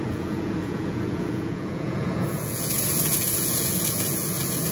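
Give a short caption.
Oil sizzling in a wok as dried sakura shrimp and aromatics stir-fry.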